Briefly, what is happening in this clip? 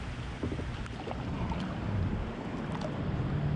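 Steady rain hiss with scattered light taps.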